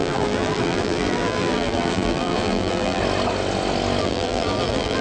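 Small engine of a motorised inflatable bumper boat running steadily at an even pitch.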